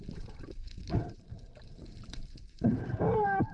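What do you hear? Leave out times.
Water sloshing and crackling around the microphone with scattered clicks.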